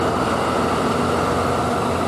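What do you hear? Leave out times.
Class 753 diesel-electric locomotive pulling a freight train away from a standstill.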